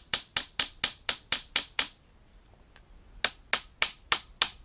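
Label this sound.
hammer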